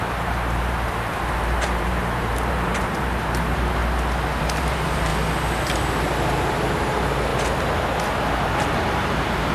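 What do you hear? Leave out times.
Vehicle engine running steadily at idle.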